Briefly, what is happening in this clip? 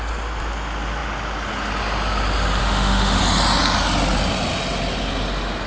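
A road vehicle passing.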